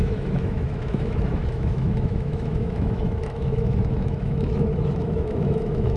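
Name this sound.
bicycle ride noise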